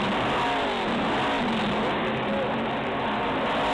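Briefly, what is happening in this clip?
Stock Car Brasil race cars passing at full speed one after another, each engine note dropping in pitch as the car goes by.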